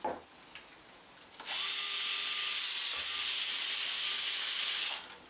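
DeWalt 8-volt cordless gyroscopic screwdriver with a drill bit, drilling out the hinge-pin hole in a plastic RC suspension arm so a threaded hinge pin can pass through. It runs at a steady speed for about three and a half seconds, starting near one and a half seconds in and stopping shortly before the end, with a light click before it starts.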